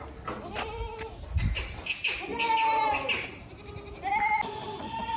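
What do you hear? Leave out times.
Teddy goats bleating in their pens, about four separate wavering calls.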